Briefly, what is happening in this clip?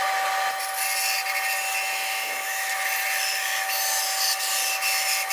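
Shop-built band saw with a wooden frame running and cutting a curve through thin wood strips: a steady whine over the hiss of the blade in the wood.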